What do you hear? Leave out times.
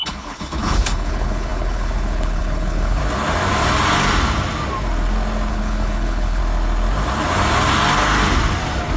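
A short dashboard warning beep.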